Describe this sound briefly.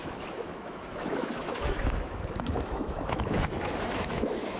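River water rushing.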